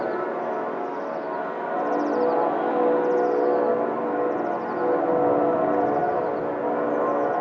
Easter Sunday 6am Łódź, Poland - Rooftop, Easter Sunday 6am Łódź, Poland
rooftop recording made at 6am on Easter Sunday. The bells mark the beginning of the procession around the church. Recorded during a sound workshop organized by the Museum Sztuki, Lodz.
8 April, 06:00